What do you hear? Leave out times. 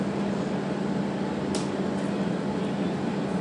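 A steady low machine hum.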